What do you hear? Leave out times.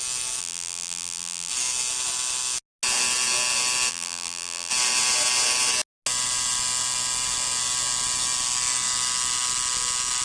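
Electric tattoo machine buzzing steadily as its needle works ink into the skin of a forearm.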